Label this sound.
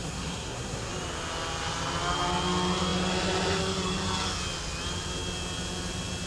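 quadcopter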